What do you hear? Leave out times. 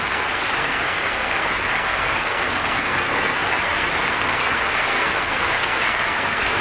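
Concert-hall audience applauding as the soloist and conductor take the stage before the piece.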